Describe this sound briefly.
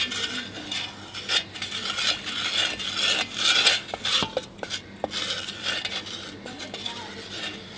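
Wooden spoon stirring a pot of sweetened hibiscus drink in an aluminium pot, grating against undissolved sugar on the pot's bottom with a rasping scrape at each uneven stroke: the sugar has not yet dissolved.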